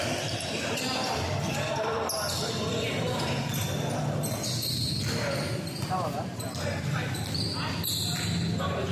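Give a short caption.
Basketball game in a large, echoing gym: a ball bouncing on a wooden court as it is dribbled, with players' shoes on the floor and voices calling out throughout.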